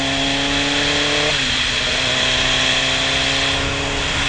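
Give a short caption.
Sportbike engine running at steady cruising revs while riding, under heavy wind rush on the microphone.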